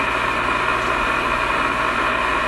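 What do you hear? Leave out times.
Steady hiss and static from an RCA A25 vacuum tube radio's speaker, tuned to 11.9 megacycles on the shortwave band with the test signal lost and nothing coming through.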